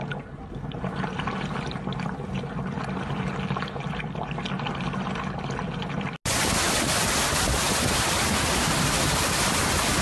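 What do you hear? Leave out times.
Hurricane wind and storm-surge water rushing over flooded ground: a loud, dense, even roar.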